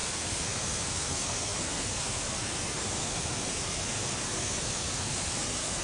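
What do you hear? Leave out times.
Steady, unchanging roar of a large waterfall: a constant rush of falling water, even from low to high pitches, dubbed in as a waterfall recording in place of the original sound.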